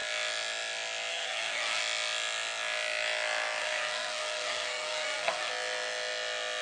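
Corded electric dog grooming clipper running with a steady hum while shaving fur from the inside of a small dog's back leg.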